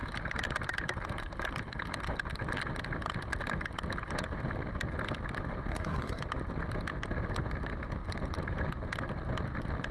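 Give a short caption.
Motorcycle riding in rain: steady wind and wet-tyre road noise with the engine running underneath. Raindrops tick sharply against the camera, most often in the first two-thirds and thinning out later.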